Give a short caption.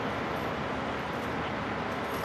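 Steady freeway traffic noise: cars and trucks passing with a continuous rush of engines and tyres.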